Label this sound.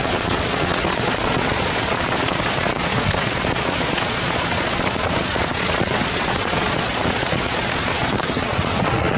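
rain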